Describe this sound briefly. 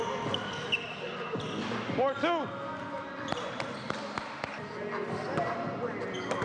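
Basketball dribbling and bouncing on a hardwood gym floor, with sneakers squeaking in many short, high chirps and players' voices calling out, echoing in a large gym.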